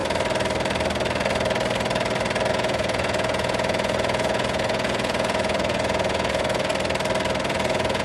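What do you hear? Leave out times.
Film projector running steadily: an unbroken mechanical whir and hum with a steady hiss.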